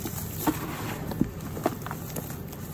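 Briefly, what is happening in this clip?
Hands pressing, rubbing and crumbling a bowl of fine dusty powder and crumbly chunks: soft crunches and crackles.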